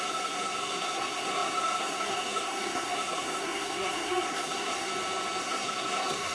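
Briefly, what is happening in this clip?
Bolt Buster 1800-watt induction heater running, a steady high whine over an even rushing hiss, as its coil heats a rusted exhaust nut red hot to free it.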